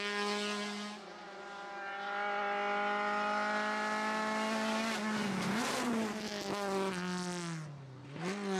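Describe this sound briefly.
VW Golf Mk2 hill-climb race car engine revving hard, its pitch climbing through the gears and dropping at each upshift. Later come several quick drops and rises as it brakes and downshifts for bends.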